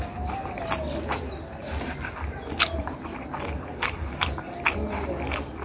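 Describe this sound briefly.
A person eating rice salad and beef by hand, close up: chewing with sharp, irregular mouth clicks throughout. Birds chirp steadily in the background.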